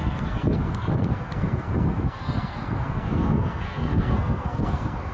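Outdoor sideline ambience: wind buffeting the microphone as a steady low rumble, with faint far-off high calls now and then. A loud shout begins at the very end.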